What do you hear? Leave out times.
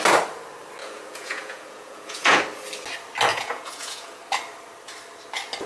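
Kitchen handling sounds: dishes and utensils clinking and knocking as they are picked up and set down on the counter.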